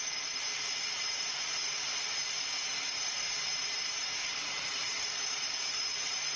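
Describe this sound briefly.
Jet engines running steadily on an aircraft carrier's flight deck: a constant loud rushing noise with a steady high-pitched whine over it.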